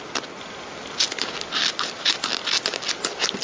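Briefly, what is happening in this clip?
Scissors cutting through a slow-rise foam squishy toy bun with a shiny coating, a quick run of crisp, papery snips and crackles.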